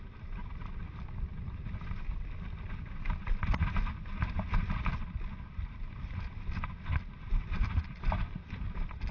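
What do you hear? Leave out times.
Canyon Nerve AM mountain bike ridden fast down a wet, rocky trail, heard from a chest-mounted GoPro. A steady rumble of tyres on gravel and wind on the microphone runs throughout, broken by sharp knocks and rattles as the bike hits rocks.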